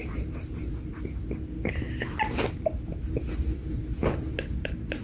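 Shih Tzu sniffing and snuffling at close range, with scattered small clicks and a louder breathy snuffle near the end.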